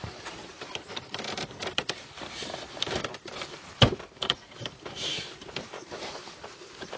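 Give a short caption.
Wooden gunwale strips being handled and fitted into a birch-bark canoe frame: scattered light knocks and handling noise.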